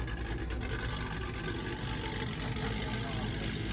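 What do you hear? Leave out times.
Dodge Charger SRT Hellcat's supercharged V8 running steadily at low revs, a loud deep rumble with no revving, as the car creeps forward.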